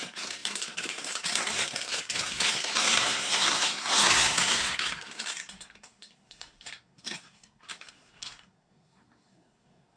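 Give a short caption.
Small plastic LEGO pieces clicking and clattering on a tabletop.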